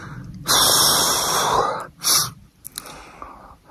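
A man breathing heavily close to the microphone: one long breath lasting about a second, then a short one.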